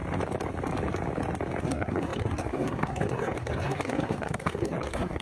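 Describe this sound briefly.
Popcorn kernels popping in a large wok.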